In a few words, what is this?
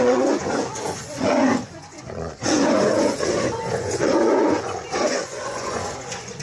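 tiger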